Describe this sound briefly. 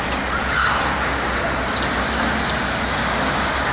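Steady city street traffic noise, with cars and a truck driving past and a low rumble underneath.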